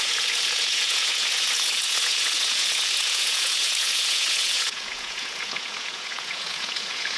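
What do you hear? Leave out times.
Beef and vegetable skewers sizzling in hot oil in a frying pan, a steady hiss peppered with small spattering crackles.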